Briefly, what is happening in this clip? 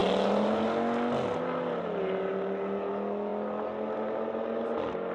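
Two Audi 2.5 TFSI five-cylinder turbo engines at full-throttle acceleration down a drag strip, pulling away.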